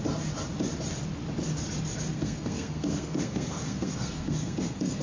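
Marker pen writing on paper: a run of short, faint scratching strokes as words are handwritten.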